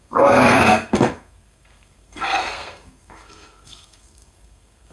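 A man's loud, breathy exhale just after knocking back a shot of soju, followed by a short sharp sound and then a second, softer breath out about two seconds in.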